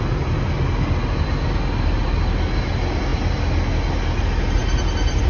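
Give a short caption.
Go-Ahead electric multiple unit rolling slowly along the platform: a steady low rumble from the running gear.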